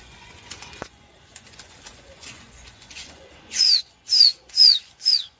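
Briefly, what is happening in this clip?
Domestic pigeons' wings flapping faintly as the flock is flown.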